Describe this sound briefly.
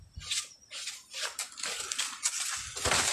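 Irregular rustling and crunching of leaves and twigs, with a couple of soft low thumps.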